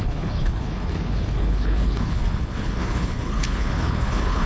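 Steady low rumble of vehicle engine noise, with a few faint short chirps above it.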